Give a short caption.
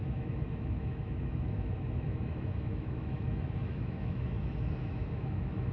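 Long train of iron-ore gondola wagons rolling past, a steady rumble of steel wheels on rails.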